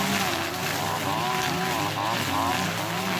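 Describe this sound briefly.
Two backpack brush cutters, a Stihl FR 480 and one with a Kawasaki TJ53 two-stroke engine, running together with thick nylon line as they cut through dense thorny brush and vines. Their engine pitches rise and fall against each other.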